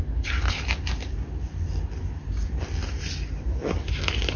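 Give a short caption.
Pages of a picture book being turned by hand.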